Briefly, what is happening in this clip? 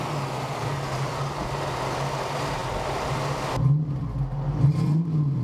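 The 1966 Sunbeam Tiger's rebuilt 260 cubic inch Ford V8 with a two-barrel carburettor idles steadily just after starting.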